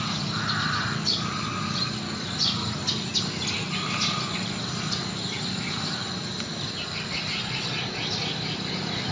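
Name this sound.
birds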